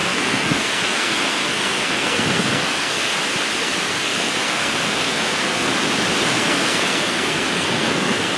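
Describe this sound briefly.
Ocean surf breaking on a beach: a steady rushing wash of waves with only small swells in level.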